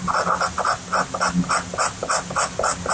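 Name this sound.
pastel pencil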